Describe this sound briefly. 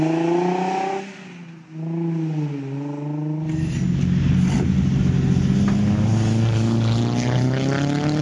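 A 2004 Nissan 350Z's 3.5-litre V6 through an Invidia N1 exhaust, revved in a series of blips and a few longer revs, its pitch rising and falling each time.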